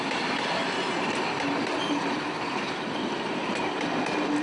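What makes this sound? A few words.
steam train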